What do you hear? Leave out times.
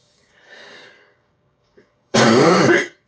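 A person clearing their throat: a faint breath in.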